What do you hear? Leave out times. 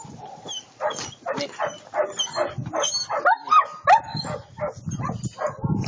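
German Shepherd puppy and another dog whining and yipping in excited greeting, in short irregular bursts.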